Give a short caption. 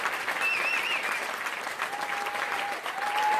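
Audience applauding steadily in a hall, a dense even clapping that doesn't let up.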